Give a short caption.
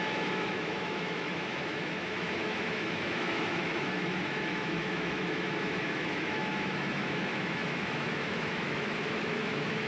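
A 1-ton-per-hour combined rice mill running: a steady mechanical hum and rush from its motors, blowers and milling machines, with two faint steady whining tones over it.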